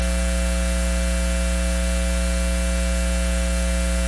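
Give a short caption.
Steady electrical mains hum, a low buzz with many evenly spaced overtones, unchanging throughout.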